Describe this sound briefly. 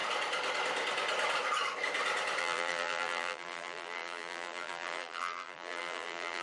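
Gear and disc mechanism of Timchenko's electrotachyscope, an early motion-picture apparatus, running with a steady mechanical whirring clatter.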